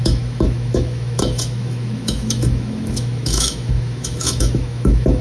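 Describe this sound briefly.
Metal dough hook stirred by hand through dry flour in a stainless steel mixing bowl, clicking and tapping irregularly against the bowl. A steady low hum runs underneath.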